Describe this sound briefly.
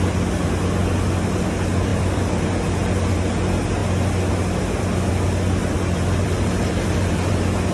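HELIDA 15ST combined seed cleaner running while it processes wheat: a steady low electric hum under an even, broad rushing noise of the machine and the grain moving through it.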